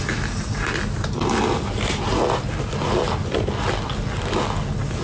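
Baked cornstarch chunks being bitten and chewed, with irregular crisp crunches and crackles, mixed with fingers squeezing and digging through handfuls of loose cornstarch powder in a bowl.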